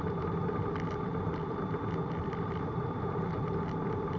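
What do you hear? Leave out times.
Roland Aircraft Z602 ultralight's propeller engine running steadily at low taxi power, heard from inside the cockpit as an even drone with a constant low hum.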